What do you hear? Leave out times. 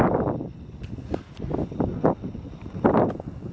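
Wind buffeting the camera's microphone in loud gusts.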